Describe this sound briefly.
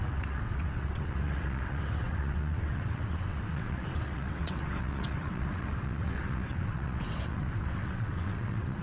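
Steady low outdoor background rumble.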